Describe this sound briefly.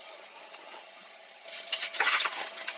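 A faint steady hum.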